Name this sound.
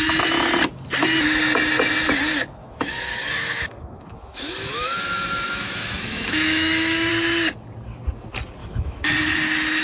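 cordless drill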